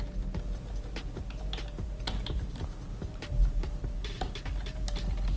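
Typing on a computer keyboard: irregular key clicks while code is being edited.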